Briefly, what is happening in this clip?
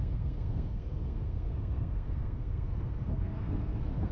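Wind buffeting the microphone of a camera on a moving bicycle, a steady low rumble with road noise, broken by a few short knocks and rattles from the bike over the road surface.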